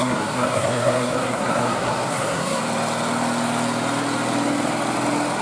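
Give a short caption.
Old Mitsubishi Fuso truck's diesel engine working hard uphill as it passes.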